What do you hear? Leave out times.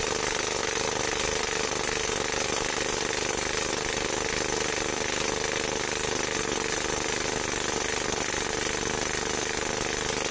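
Down-the-hole pneumatic hammer of a JK590 drill rig drilling into rock: a steady, rapid hammering, with compressed air blasting dust and cuttings out of the hole.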